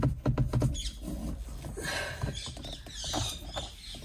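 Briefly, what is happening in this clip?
Ratchet and socket straining against a very tight steering-wheel centre bolt.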